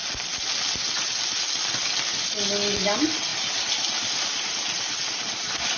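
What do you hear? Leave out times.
Fresh chhana (cottage cheese) frying in a little oil in a steel kadai: a steady sizzle as its moisture cooks off, with a spatula stirring and breaking it up in the pan.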